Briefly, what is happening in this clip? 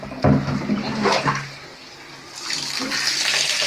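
Water sloshing and splashing in plastic tubs as mustard seeds are washed.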